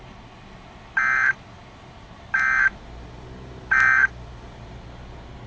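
Emergency Alert System end-of-message signal: three short bursts of harsh buzzing SAME data tones, each about a third of a second long and about a second and a half apart, marking the end of the weather warning broadcast.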